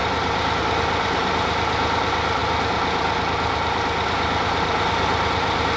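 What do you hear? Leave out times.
Excavator's diesel engine running.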